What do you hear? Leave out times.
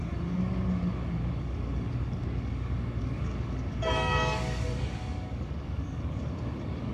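Diesel freight locomotive horn sounding three blasts.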